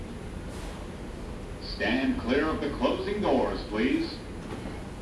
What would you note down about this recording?
NYC, metro train trip from grand central station to wall street; passengers, announcements, doors;